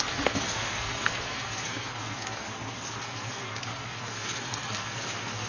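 Steady rain falling, with a few faint clicks over the top.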